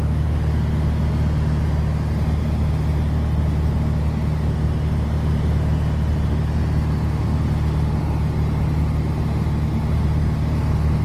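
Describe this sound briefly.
Single-engine Piper Dakota's six-cylinder Lycoming engine and propeller droning steadily in cruise flight, heard from inside the cabin.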